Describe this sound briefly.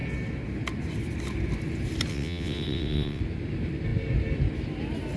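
Steady low outdoor rumble.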